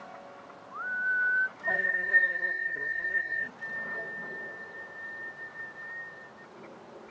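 A person whistling a long held note: it slides up about half a second in, then holds a steady high pitch for about five seconds with a brief break in the middle. Fainter lower notes, acoustic guitar, ring beneath it.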